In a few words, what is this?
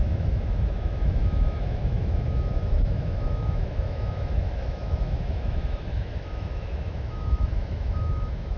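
reversing alarm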